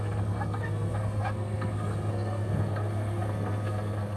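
Komatsu D65EX crawler bulldozer's diesel engine running steadily under load as it pushes dirt, with a few light clanks.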